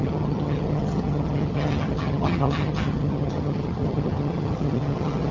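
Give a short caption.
Steady low hum of background room noise.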